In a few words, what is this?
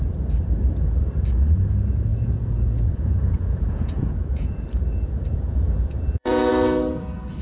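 diesel locomotive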